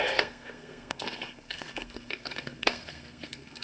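Thin plastic water bottle crinkling as a man drinks from it during the first half-second, followed by faint scattered small clicks of handling.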